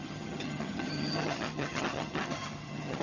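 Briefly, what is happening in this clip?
South Shore Line electric commuter train passing over the crossing and interlocking.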